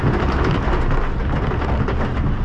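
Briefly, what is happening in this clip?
Heavy rain beating on a car's roof and windshield as it drives, over a steady low rumble of the car and the wind.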